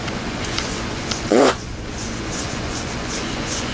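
A single short, loud vocal sound about one and a half seconds in, over a steady low hum.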